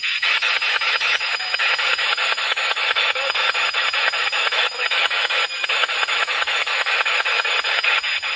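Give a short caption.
Handheld spirit box scanning through radio stations, giving a continuous rasping static chopped by rapid, even breaks as it jumps from station to station.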